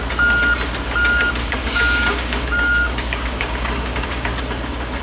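Mini excavator's warning alarm beeping: four short, even beeps of one pitch, a little under a second apart, that stop about three seconds in, over the steady low drone of its engine, with a few faint knocks.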